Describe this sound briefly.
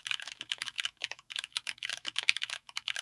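Typing on a 60% mechanical keyboard with Cherry MX Black Clear-Top linear switches, GMK ABS double-shot Cherry-profile keycaps, an FR4 plate and an aluminium case: a dense, fast run of key clacks.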